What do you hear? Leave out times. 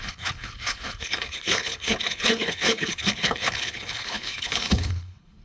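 Wood being cut with a hand saw in two bouts of steady, rapid strokes.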